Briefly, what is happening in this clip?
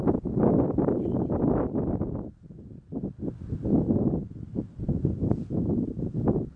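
Gusty wind buffeting the microphone, rising and falling in uneven surges.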